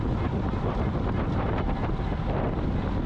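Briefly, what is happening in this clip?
Heavy, steady wind rush over the microphone of a camera mounted on a moving bicycle, with nothing standing out above it.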